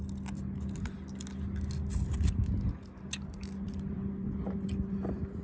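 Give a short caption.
Sharp clicks and cracks of prawn shells being broken and peeled by hand, with chewing, over a steady low motor hum.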